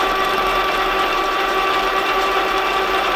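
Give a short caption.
Small vertical milling machine's spindle running steadily while drilling a small metal part held in a machine vice.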